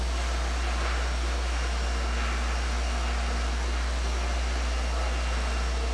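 Steady low machine drone with an even hiss and a few faint constant tones, unchanging throughout.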